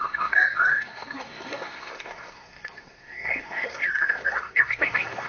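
Birds calling in quick series of short whistled chirps, with light splashing and trickling water from a raft being poled.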